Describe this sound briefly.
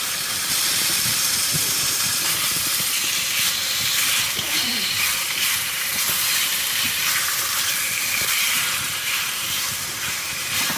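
Chicken breast sizzling and frying in a non-stick pan on a wood-burning stove, with a fork stirring and turning it.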